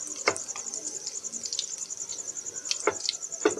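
Breaded chicken cutlets frying in hot oil in a pan, with a few sharp pops about half a second in and again around three seconds. A cricket chirps steadily at a high pitch in the background.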